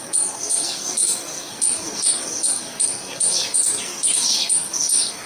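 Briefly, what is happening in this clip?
Birds chirping.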